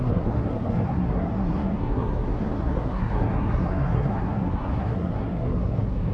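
Wind rushing through the open cabin of a Nissan 370Z roadster with the top down and buffeting the microphone, over the low drone of its 3.7-litre V6 under way. The engine note rises near the end as the car picks up revs.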